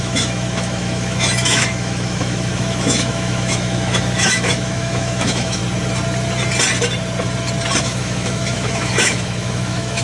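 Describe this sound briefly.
New Holland T7040 tractor engine running steadily at a crawl, with irregular metallic clanks and rattles from the rear hose reel frame as it pays out the umbilical slurry pipe.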